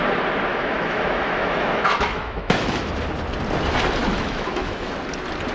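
A steady rushing noise, then a single sharp crash about two and a half seconds in as a Volvo XC90 strikes the barrier in a crash test, with the noise carrying on afterward.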